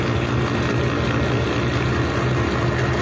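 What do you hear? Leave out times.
Milling machine running steadily as a disc-type gear cutter mills the tooth spaces of a duralumin spur gear.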